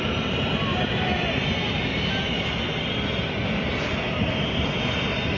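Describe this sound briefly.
Football stadium crowd.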